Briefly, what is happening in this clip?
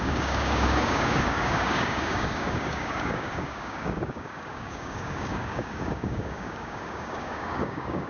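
Road traffic on a city street, with a Mercedes-Benz city bus, a minibus and cars driving past.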